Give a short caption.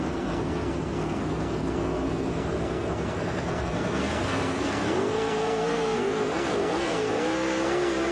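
Dirt late model race car engine running hard on the track.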